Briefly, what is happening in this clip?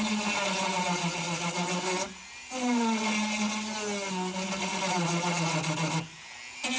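Dremel rotary tool grinding through the fiberglass bonding strip to cut out rivet heads. It makes a high whine whose pitch sags each time the bit bears into the material and recovers as it eases off.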